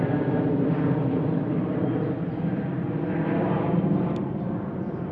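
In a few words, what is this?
engine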